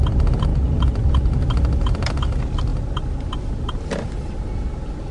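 A car heard from inside the cabin, its engine and tyre rumble easing off as it slows to park, with a steady light ticking about four times a second and a couple of knocks about two and four seconds in.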